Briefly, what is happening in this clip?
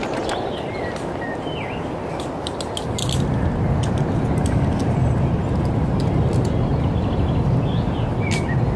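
Outdoor ambience: a steady low rumble with scattered brief, high bird chirps.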